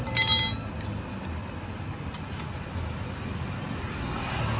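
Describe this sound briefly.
Motor vehicle engines running in the street, swelling and fading several times as they pass.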